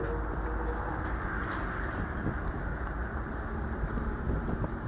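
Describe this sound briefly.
A motor vehicle's engine running steadily, with a deep continuous rumble and a faint drifting engine hum.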